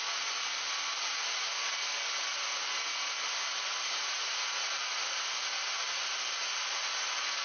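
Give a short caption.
Portable band saw with a 14-teeth-per-inch blade cutting through rectangular steel tubing under the saw's own weight: a steady motor and blade noise with a thin high whine that holds unchanged.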